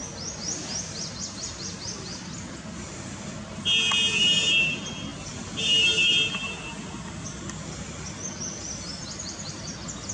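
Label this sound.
vehicle horn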